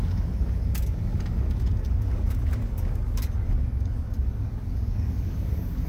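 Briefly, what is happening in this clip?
Vehicle driving on a paved road, heard from inside the cabin: a steady low rumble of engine and road noise.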